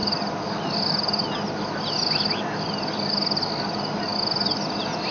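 An insect trilling in short, evenly spaced phrases, about one a second, over a faint steady background, with scattered faint short falling bird chirps.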